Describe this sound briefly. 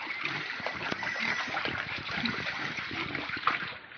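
Pigs jostling and feeding on sweet potato tops in a wet, muddy pen.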